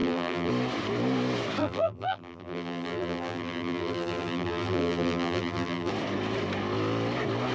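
Kawasaki KLX140RF dirt bike's single-cylinder four-stroke engine under hard riding, its pitch climbing and then dropping back again and again through the gears. About two seconds in, the engine note breaks off for a moment, with a few quick high chirps, then picks up again.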